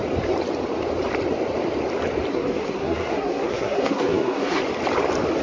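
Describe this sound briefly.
Steady wash of shallow seawater at the shore, with scattered low bumps on the microphone.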